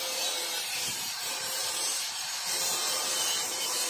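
Handheld electric power tool cutting through galvanized steel sheet: a loud, steady cutting noise over a faint motor whine, which stops abruptly near the end.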